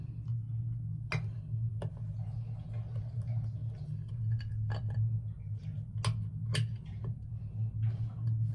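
A knife cutting a bar of white soap into chunks on a plate: scattered sharp clicks and taps, about half a dozen, as the blade goes through the soap and strikes the plate, over a steady low hum.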